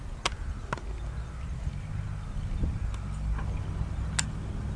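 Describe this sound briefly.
Low steady rumble with a handful of sharp clicks scattered through it.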